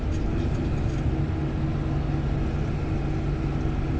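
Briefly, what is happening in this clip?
Moving bus heard from inside the cabin: a steady engine drone and road rumble, with a low hum that holds its pitch for long stretches.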